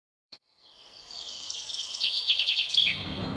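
Dead silence, then a short click about half a second in, followed by birds chirping with a quick trill of notes over low background noise.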